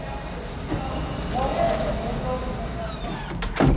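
An office door pulled shut with a single sharp bang near the end, over a low steady background.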